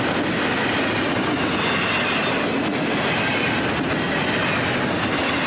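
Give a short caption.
Freight train passing close at speed: a loud, steady rumble of steel wheels on rail with a rhythmic clickety-clack of the cars rolling by.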